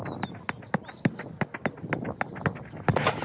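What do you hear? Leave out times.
A football being juggled on the feet.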